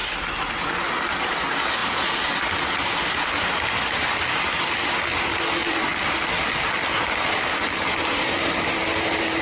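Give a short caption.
N-gauge model train (KATO E001 Shiki-shima) running on layout track: a steady hissing rattle of small wheels and motor.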